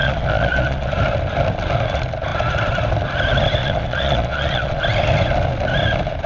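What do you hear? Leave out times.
RC car's motor and drivetrain whining, heard from a camera riding on the car. The pitch rises and falls with the throttle.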